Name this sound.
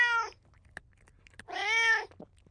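cat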